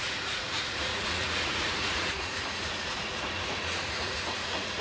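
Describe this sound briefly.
A train passing at close range on the mainline: a steady rumble of steel wheels on the rails with clickety-clack over the rail joints.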